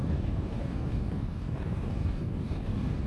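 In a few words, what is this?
motorcycle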